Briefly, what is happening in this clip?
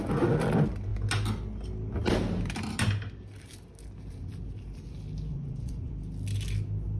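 Slime being squeezed and mixed by hand, with squishing, crackling and a few sharp clicks.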